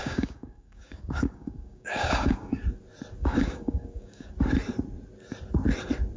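A man breathing hard through push-ups, with a forceful exhale about once a second, one for each repetition.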